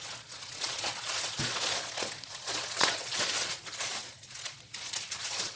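Plastic bags of diamond painting drills being handled and rummaged through, crinkling irregularly with many small sharp crackles.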